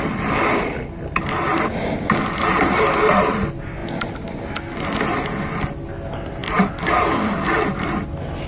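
Small spinning reel being cranked, its rotor and gears whirring in uneven stretches with a few sharp clicks as braided line is wound in against a small hooked carp.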